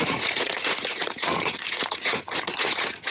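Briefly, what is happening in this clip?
Plastic packaging of frozen fish balls crinkling as the bags are handled, cut open and emptied, with small clicks and knocks as the frozen balls drop into plastic storage tubs. There are a few brief pauses.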